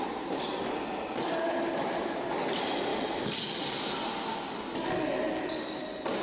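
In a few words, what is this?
tennis ball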